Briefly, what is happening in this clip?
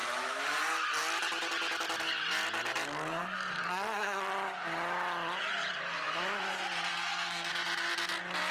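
Drift cars' engines held at high revs, dipping and climbing again several times as the throttle is worked, with tyres squealing as the cars slide sideways on asphalt.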